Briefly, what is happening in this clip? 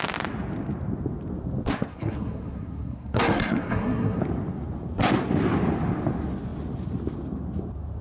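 60-gram consumer canister firework shells being fired.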